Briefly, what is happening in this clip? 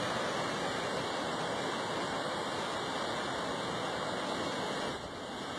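Ocean surf washing over a rocky shoreline: a steady rush of water.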